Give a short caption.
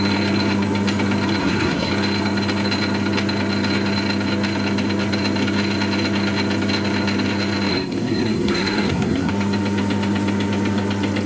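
1942 South Bend 9-inch lathe running steadily on its flat-belt drive, with a steady motor hum and a thin high whine, while it machines a car A/C compressor pulley held in the chuck.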